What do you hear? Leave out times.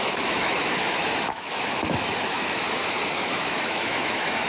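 Shallow river rapids rushing steadily over boulders.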